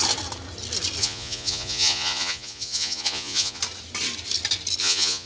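Irregular crunching and clinking of stones, like feet and tools working in railway track ballast, close to the microphone.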